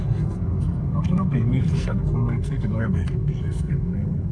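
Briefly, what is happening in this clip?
Steady low rumble of engine and road noise inside the cabin of a Mazda Demio XD, its 1.5-litre four-cylinder turbodiesel pulling the car along at town speed.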